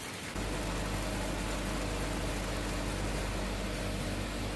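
Vibratory bowl feeder running: a steady low machine hum with small plastic LEGO parts rattling as they are shaken along its spiral track. The hum steps up and gets louder about half a second in.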